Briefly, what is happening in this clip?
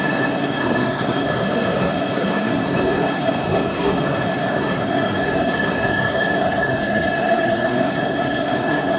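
Helicopter in flight heard from inside the cabin.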